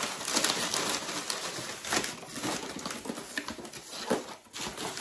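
Rustling and clattering of packaging and products as a hand rummages inside a cardboard subscription box, with a sharper knock about four seconds in.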